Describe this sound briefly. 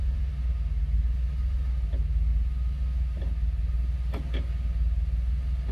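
1981 DeLorean DMC-12's 2.85-litre PRV V6 idling steadily after a cold start, heard from inside the cabin as a deep, even rumble.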